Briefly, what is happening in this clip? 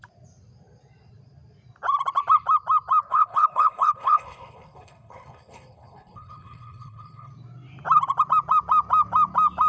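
Zebra dove (perkutut) singing.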